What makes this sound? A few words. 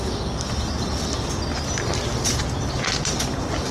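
outdoor ambience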